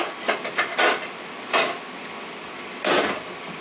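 Knocks and clatter of a wooden IKEA play kitchen being handled by a small child: its cabinet door and parts bumped, opened and shut. About six sharp knocks, the loudest a little after three seconds in.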